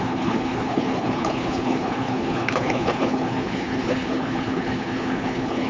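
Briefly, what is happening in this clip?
Electric fan running with a steady hum, with a few light clicks and taps over it.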